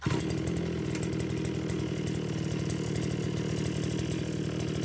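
Kawasaki TA33 brush cutter's 33cc two-stroke engine being restarted: it catches about a quarter second in and then runs at a steady speed.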